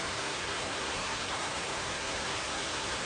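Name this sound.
waterfall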